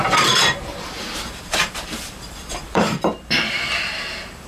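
A ceramic plate is fetched from among other dishes and set down on a wooden board. There is a clattering rattle about half a second in, then two sharp clinks about three seconds in.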